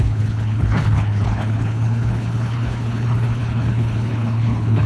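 Diesel engine of a snow-clearing wheel loader running with a steady low drone.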